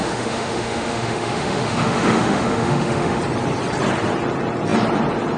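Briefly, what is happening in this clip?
Hydraulic scrap metal baler running, a steady hum from its hydraulic pump and motor as the ram pushes a compressed bale of steel turnings out of the chamber.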